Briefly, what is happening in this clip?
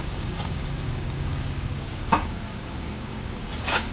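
Plastic kitchenware being handled over a low steady hum.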